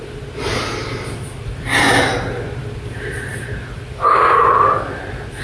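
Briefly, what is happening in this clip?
A woman's quiet breaths while exercising: four separate puffs of breath.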